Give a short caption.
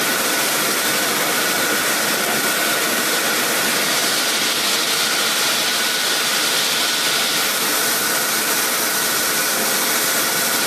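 Automatic sleeve-sealing heat-shrink wrapping tunnel running: a steady rush of hot-air blowers with a thin steady whine.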